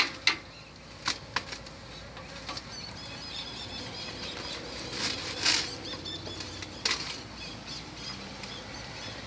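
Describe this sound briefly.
Honey bees buzzing steadily around an exposed colony, with several short rustles as insulation and underbelly material are torn and pulled away by hand.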